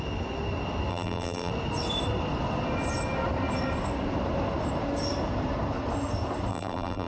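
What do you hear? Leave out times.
A light rail train passing a level crossing.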